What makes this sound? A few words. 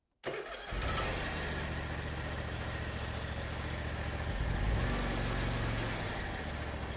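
lawn mower engine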